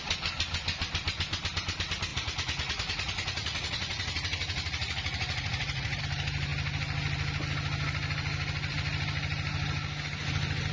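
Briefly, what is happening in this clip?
Log band sawmill's belt-driven machinery running steadily.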